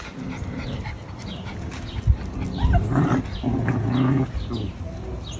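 Miniature schnauzer puppies vocalizing as they tussle and play, loudest from about two and a half to four and a half seconds in.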